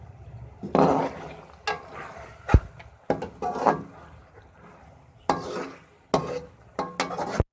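Steel slotted spoon stirring a wet chicken and pea masala in a metal wok: irregular scrapes and clinks of metal on metal, with one sharp knock against the pan just under three seconds in.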